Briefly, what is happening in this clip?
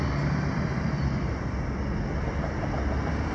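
New Holland 235 crawler excavator's diesel engine running steadily under load as it digs and slews.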